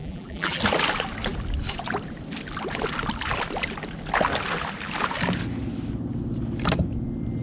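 A hooked black sea bream thrashing in a landing net at the water's surface, with irregular splashing for several seconds. About two-thirds of the way in, a steady low motor hum sets in and holds.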